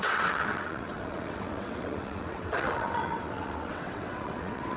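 A plate-loaded leg press heavily stacked with iron plates clanking with each rep, two sharp metallic clanks about two and a half seconds apart, each ringing briefly.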